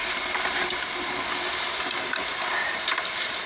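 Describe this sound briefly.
Light, scattered clicks and taps of ski equipment being handled, over a faint steady hiss.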